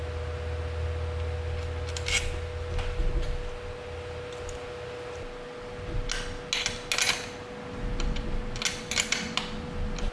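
Small metal clicks and clinks of bicycle caliper-brake hardware being handled as the brake is fitted to the frame, with washers being stacked on its long mounting bolt: one click about two seconds in, then clusters of clicks near the middle and again near the end. A steady hum runs underneath.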